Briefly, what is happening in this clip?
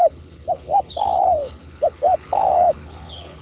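A dove cooing over and over, in short arched coos that come in quick groups of two to four.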